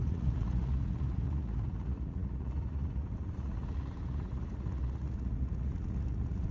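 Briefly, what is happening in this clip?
Airbus A380 takeoff heard inside the upper-deck cabin: a loud, steady low rumble of the four jet engines at takeoff thrust and the wheels on the runway.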